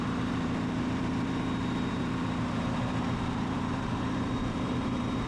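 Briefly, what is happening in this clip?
A 1974 Plymouth Valiant's engine idling steadily while it warms up after a cold start, having sat unstarted for 623 days.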